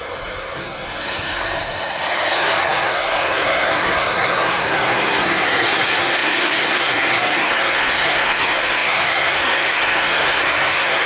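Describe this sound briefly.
Large-scale radio-controlled AS350 Écureuil model helicopter flying in and hovering low: a steady rotor and drive whine with a slowly sweeping, phasing character.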